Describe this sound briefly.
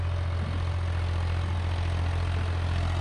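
Preet 955 tractor's diesel engine running steadily under load as it pulls a disc harrow through tilled soil, a constant low drone.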